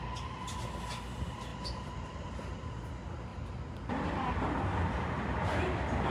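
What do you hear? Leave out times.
Toei Mita Line 6500-series subway car running, heard from inside: a steady rumble of wheels and running gear.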